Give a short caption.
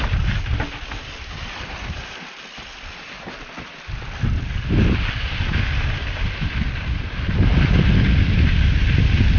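Wind buffeting the microphone of a camera on a mountain bike descending a loose, rocky dirt trail, with tyres crunching over gravel and short rattling clicks from the bike.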